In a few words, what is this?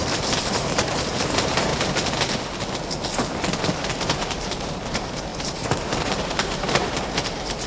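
bird wings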